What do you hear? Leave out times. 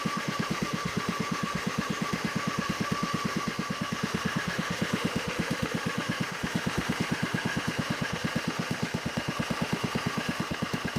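Bernard W 239 small stationary engine running steadily on a bench, with a fast, even firing beat.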